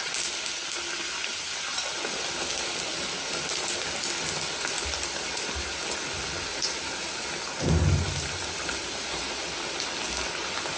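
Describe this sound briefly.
Batter-coated raw banana slices deep-frying in hot oil.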